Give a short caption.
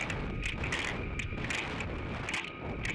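Wind noise on the Stiga rocket's onboard microphone as it descends. It is a steady rush with a thin high whine, broken by frequent irregular clicks and rattles.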